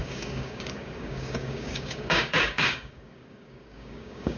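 A trading card being handled in a clear plastic toploader, with three quick plastic clicks in a row about two and a half seconds in.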